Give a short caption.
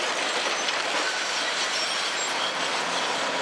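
Demolition excavator at work: a steady din of machinery with the grinding, crunching and clattering of concrete being broken. A few sharper cracks stand out through it.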